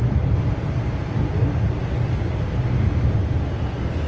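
Toronto Rocket subway train running through a tunnel, heard from inside the car: a steady, loud low rumble of the train on the rails.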